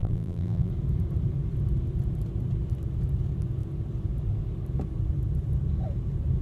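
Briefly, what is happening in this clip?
Steady low road and engine rumble heard inside a car's cabin as it drives slowly in queued traffic, with a faint steady hum above it.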